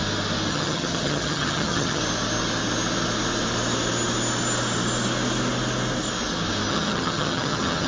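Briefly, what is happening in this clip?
Race truck's diesel engine heard from inside the cab, pulling hard and changing up and down through the gears. A high whine climbs slowly with speed and drops away several times as it lifts off.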